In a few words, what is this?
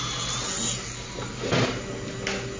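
nail drill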